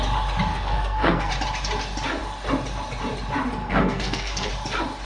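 Desktop SMT pick-and-place machine running: its placement head's motors driving the head back and forth, with irregular clicks as it picks and places parts, over a steady low hum.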